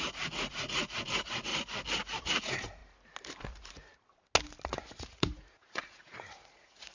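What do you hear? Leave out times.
Firewood being worked by hand: two loud wooden knocks.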